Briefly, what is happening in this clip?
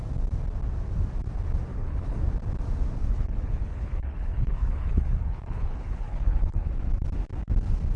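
Jet engines of a wide-body airliner running close by, a loud, steady low rumble, with wind buffeting the microphone.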